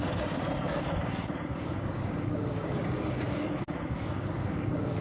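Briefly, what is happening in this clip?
Go-kart's 212cc single-cylinder four-stroke engine running as the kart drives around, heard from a distance.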